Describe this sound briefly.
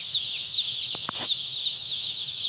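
Thousands of newly arrived broiler chicks peeping together in a dense, steady chorus, with a faint low hum underneath.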